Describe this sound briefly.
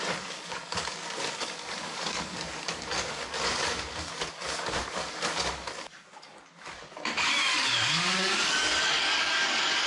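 Powdered tile adhesive rustling and pouring from a paper sack into a plastic bucket, with the sack crinkling.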